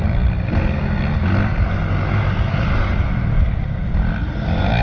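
Motocross bike engine heard close up from the rider's onboard camera, running under throttle through slow corners, its note rising and falling as the rider opens and closes the throttle.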